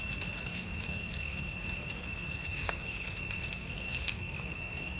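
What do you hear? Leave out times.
An insect's steady, unbroken high-pitched trill, with scattered light clicks and rustles.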